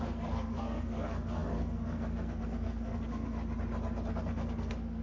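Small handheld torch running with a steady hiss as it is played over wet acrylic paint to pop air bubbles. The hiss thins out shortly before the end, and a single sharp click comes right at the end.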